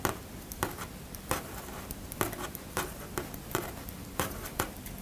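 Aluminum circular knitting needles clicking lightly against each other as stitches are knit, in irregular taps about two a second, with faint yarn rustle.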